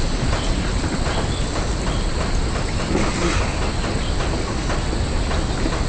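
A person eating with his fingers and chewing a mouthful of chicken and rice, making small wet clicks and smacks, over a steady high-pitched whine in the background.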